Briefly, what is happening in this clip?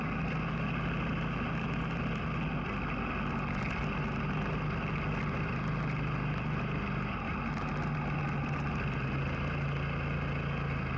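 Motorcycle engine running steadily under way, heard from a camera mounted on the bike, a low drone over a constant rush of noise.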